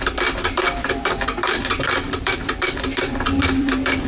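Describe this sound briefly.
Hand wrench turning the mounting bolts of a metal barn door track into the wall.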